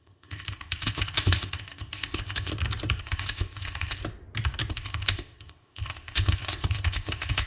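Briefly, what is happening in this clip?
Cosmic Byte CB-GK-18 Firefly mechanical keyboard with Outemu red switches being typed on fast in bursts of clacking keystrokes.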